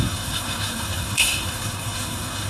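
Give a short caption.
Marinated chicken pieces being spooned onto cooked rice in a claypot over low heat: a faint sizzle under two sharp clinks of the spoon against the pot.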